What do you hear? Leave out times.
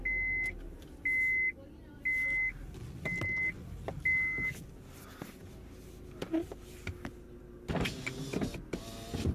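2005 Honda Civic LX started from the driver's seat.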